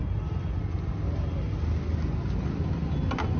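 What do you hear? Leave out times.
Steady hum of road traffic.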